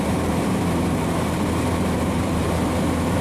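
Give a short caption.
Cessna 150's four-cylinder air-cooled engine and propeller running steadily at climb power, a constant low drone heard inside the cabin.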